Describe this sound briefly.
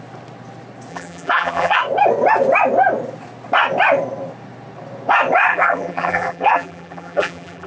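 Small Chihuahua-mix dog barking and yipping in rapid bursts, worked up by excitement as her leash goes on for a walk.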